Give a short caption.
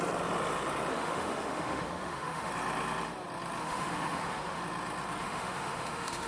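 Volvo BM LM 840 wheel loader's diesel engine running steadily under load while the machine carries and lifts a full bucket of snow, its pitch shifting up and down as it works.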